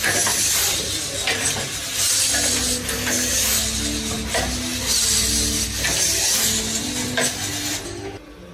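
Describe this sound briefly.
Hobby servo motors of a 3D-printed quadruped robot dog buzzing and whirring in short repeated bursts, with sharp clicks between them and some short stepped tones.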